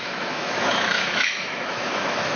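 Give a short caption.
Brass being metal-spun on a spinning lathe: a long hand-held spinning tool pressed against the turning brass makes a steady rasping rub, with now and then a short high squeal. A low steady hum from the lathe runs beneath.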